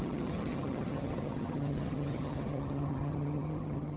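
Car engine and road noise heard from inside the vehicle: a steady low hum that tapers off near the end.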